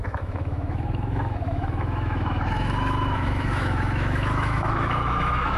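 Vehicle engine running while under way, with a whine that rises slowly in pitch and a gradual build in loudness as it picks up speed.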